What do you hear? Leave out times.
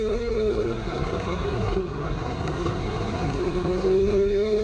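The 600cc four-cylinder motorcycle engine of a wingless micro sprint car running hard, heard from inside the car.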